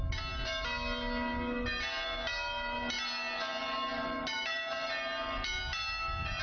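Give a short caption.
A concerto of five hand-rung church bells on B3, swung full circle on their wheels and striking one after another in a rapid, overlapping sequence as a solemn peal for Mass.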